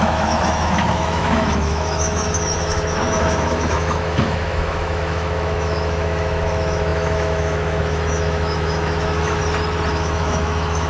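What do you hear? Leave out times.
Earthmoving machine's engine running steadily under load, with a steady whine above the engine note and a few brief clanks.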